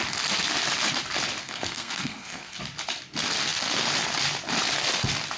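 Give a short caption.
Plastic packaging crinkling and rustling as it is handled: a plastic courier mailer and a clear plastic garment wrapper being opened.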